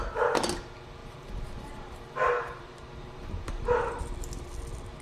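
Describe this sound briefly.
A dog barking, about five short barks spaced irregularly. Faint clicks of tools prying at a small plastic camera case run underneath.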